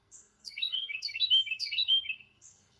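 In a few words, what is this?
bird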